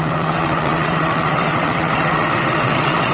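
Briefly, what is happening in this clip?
Diesel engine of a Sri Lanka Railways train power car running steadily as a loud, even drone with a strong low hum.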